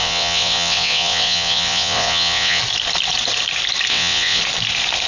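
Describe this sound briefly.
Whole potatoes frying in hot oil in a pan: a steady sizzle with dense, fine crackling.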